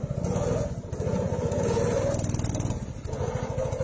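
Small engine of a tracked crawler motorcycle running and revving, with rapid, even firing pulses. It eases off briefly about a second in and again a little after three seconds.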